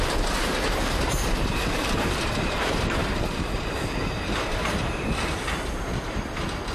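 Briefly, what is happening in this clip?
R142 subway train pulling out of an elevated steel-structure station. It starts with a short series of electric motor tones that shift pitch in steps.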